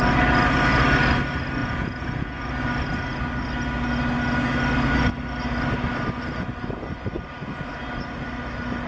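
EMD F40PH-3 diesel locomotive with its 16-cylinder two-stroke engine running steadily as it brings a passenger train slowly toward the camera; the sound drops in level about a second in and again about five seconds in.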